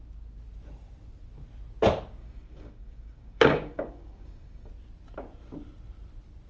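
Wooden boards being set down and knocked against each other on a miter saw's table: two sharp wooden clacks about a second and a half apart, then a few lighter knocks as the boards are lined up.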